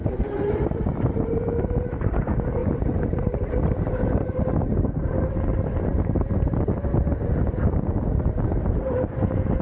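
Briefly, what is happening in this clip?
Rental go-kart running at speed.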